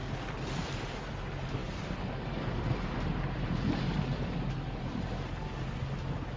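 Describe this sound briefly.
Water rushing and splashing along a moving boat's bow, with wind buffeting the microphone, over the steady low hum of the boat's Yamaha outboard engines.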